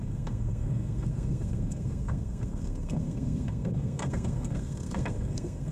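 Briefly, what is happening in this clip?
Car driving on a gravel dirt road, heard from inside the cabin: a steady low rumble of tyres and engine with scattered sharp clicks.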